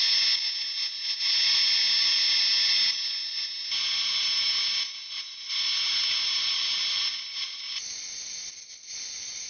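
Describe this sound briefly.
Benchtop thickness planer planing panels of pallet-wood strips, in two long runs with a quieter gap between them.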